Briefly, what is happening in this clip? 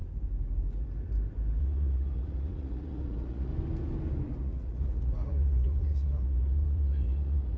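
Vehicle driving on a paved road: a steady low rumble of engine and road noise.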